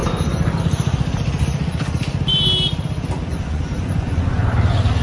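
A motor vehicle engine running close by, a steady low rumble that grows louder about four and a half seconds in, with one brief high chirp near the middle.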